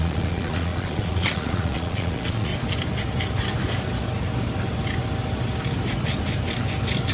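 Small craft scissors cutting out a shape from white cardstock: faint, irregular snips that come more often in the last few seconds.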